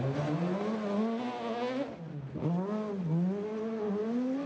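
Rally car engine revving hard as the car accelerates on a gravel stage, its pitch climbing for about two seconds. After a brief dip it is heard again, the pitch falling and then rising through the gears.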